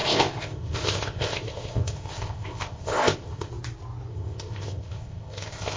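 Small plastic bags of diamond-painting drills crinkling and rustling as they are handled, in short scattered bursts, louder near the end.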